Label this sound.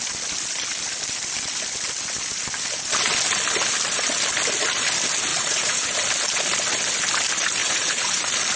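water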